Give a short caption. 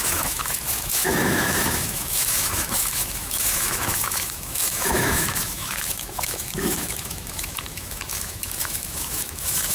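Buffalo chewing its cud.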